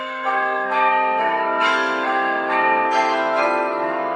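Bells ringing in a sequence of struck notes, a new note about twice a second, each left ringing on under the next.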